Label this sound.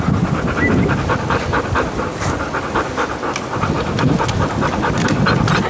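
dog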